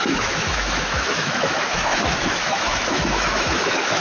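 A swollen river's current rushing steadily, with faint small splashes now and then.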